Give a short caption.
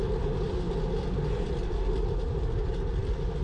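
Steady low rumble of a moving bicycle ride: wind and road noise, unbroken throughout.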